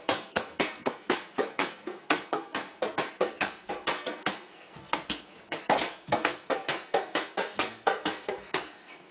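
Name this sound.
ball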